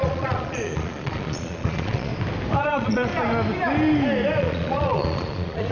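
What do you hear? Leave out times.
Pickup basketball game on a hardwood court: the ball bouncing and thudding on the floor amid players' indistinct shouts and talk, echoing in a large gym.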